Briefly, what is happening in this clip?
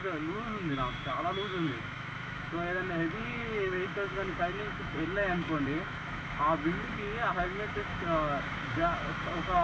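A man talking through most of the stretch over the steady running noise of a Bajaj Dominar 400 motorcycle being ridden at road speed.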